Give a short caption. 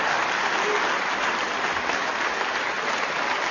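Audience applauding, with a few faint short shouts.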